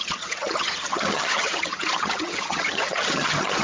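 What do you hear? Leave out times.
Water trickling and splashing as it drains through a breach in a beaver dam, with irregular splashes and knocks from the dam being dug out throughout.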